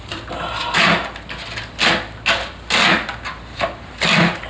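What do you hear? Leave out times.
Hand blade scraping and spreading thinset mortar onto cement board behind a sheet membrane, in about nine short, separate scraping strokes at uneven intervals.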